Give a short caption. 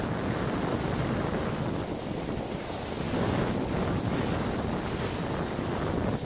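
Wind rushing on the microphone over the hiss of snowboards sliding on snow, as the camera moves down the slope.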